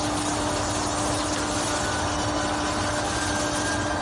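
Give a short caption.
PVC shoe injection moulding machinery running with a steady drone and a constant hum.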